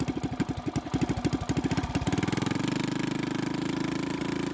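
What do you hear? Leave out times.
Single-cylinder four-stroke go-kart engine with its governor removed, running through an open straight header pipe with no muffler, really loud. It is revved up to a smooth high speed and dropped back to a choppy low-speed run several times.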